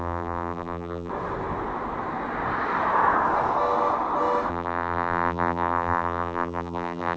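Road and wind noise picked up by an SJ4000 action camera on a bicycle's handlebars while riding along a highway, with traffic passing alongside. The rush swells as a vehicle goes by about two and a half seconds in, followed by a couple of brief horn-like tones, and cuts off suddenly near the end.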